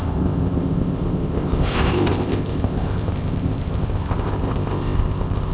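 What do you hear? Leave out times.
Motorcycle engine running and wind rumbling on the microphone while riding along at a steady pace.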